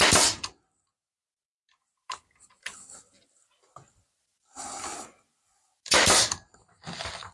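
Pneumatic nail gun firing twice, about six seconds apart, each a sharp loud bang as it drives a nail into the wooden roof panel. Fainter clicks and rustles come between the shots.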